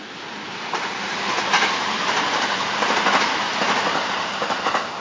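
JR West 521 series electric train passing at speed. It grows louder over the first second or so, with its wheels clicking over the rail joints. The sound cuts off suddenly near the end.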